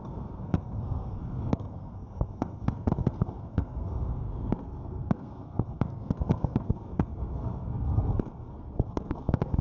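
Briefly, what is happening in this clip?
Aerial fireworks bursting in a dense, continuous barrage.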